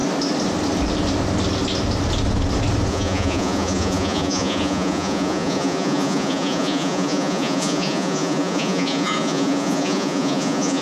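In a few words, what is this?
frying pan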